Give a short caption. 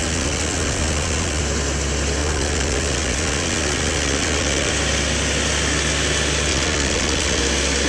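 Tractor engine running as a low, steady drone, working under load through the mud of a flooded rice paddy.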